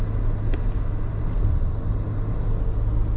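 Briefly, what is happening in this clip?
Car driving, heard from inside the cabin.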